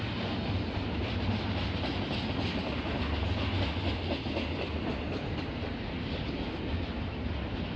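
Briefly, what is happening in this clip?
Double-stack container cars of a Canadian Pacific intermodal freight train rolling past close by: a steady rumble and clatter of steel wheels on rail that does not let up.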